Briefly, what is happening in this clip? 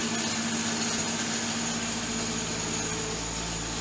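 An engine running steadily at an even pitch.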